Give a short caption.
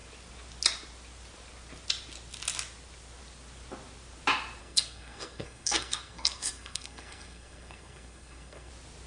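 Boiled blue crab shells crackling and clicking as they are picked apart by hand, with chewing of the crab meat in between.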